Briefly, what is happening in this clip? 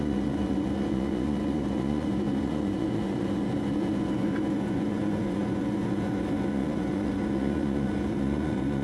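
Boeing 757-300 cabin noise in flight: the jet engines and airflow make a steady, loud low drone, with several constant whining tones above it that do not change.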